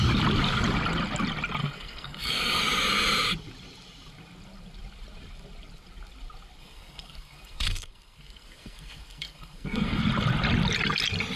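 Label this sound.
scuba regulator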